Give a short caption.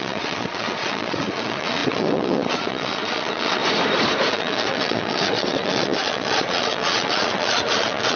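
1891 Ireland straight-line drag saw cutting through a log: its long reciprocating blade rasps back and forth.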